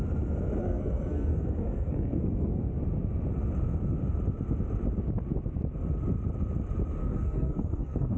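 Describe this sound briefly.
Wind rushing over the microphone of an electric mountain board at speed, with a faint whine from its belt-driven Flipsky 6384 brushless motors that rises slowly in pitch.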